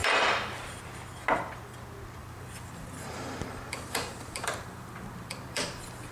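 A metal speed square being set and shifted against wooden sill stock while a pencil marks a miter line: about half a dozen sharp clicks and light taps spread out, one followed by a short scrape. A faint steady low hum underneath.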